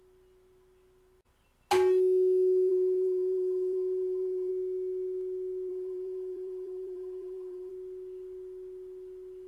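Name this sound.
tuning fork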